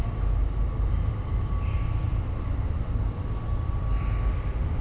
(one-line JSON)
{"title": "Hôtel de Ville, Aix-en-Provence, Fr. - yard ambience", "date": "2014-01-08 18:25:00", "description": "Hôtel de Ville, inner yard ambience, a high pitched sound of unknown origin can be heard, and a churchbell stroke.\n(Sony PCM D50, Primo EM172 AB)", "latitude": "43.53", "longitude": "5.45", "altitude": "209", "timezone": "Europe/Paris"}